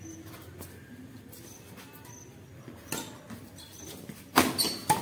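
Players' shoes squeaking on a concrete badminton court in short high chirps. Near the end come two sharp racket strikes on the shuttlecock, about half a second apart.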